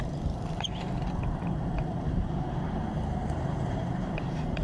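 Go-kart engines running steadily as karts lap the track, with one sharp click about a second in.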